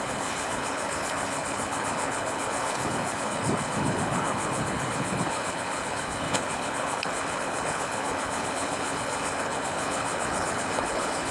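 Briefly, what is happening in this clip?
Insects chirring steadily in a high, finely pulsing band.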